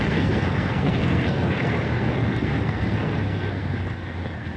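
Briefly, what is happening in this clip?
Ducati Streetfighter 848's L-twin engine running under way with wind rush over the rider's microphone, growing steadily quieter through the stretch as the bike eases off.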